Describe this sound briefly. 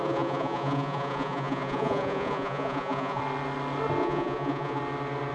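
Polini Thor 250 single-cylinder two-stroke paramotor engine and propeller on a two-seat paratrike.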